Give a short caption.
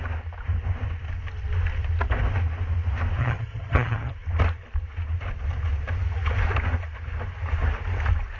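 Water rushing and spraying against a stand-up paddleboard as it rides a wave, with a steady low rumble of wind buffeting a microphone mounted on the board and scattered crackles of spray.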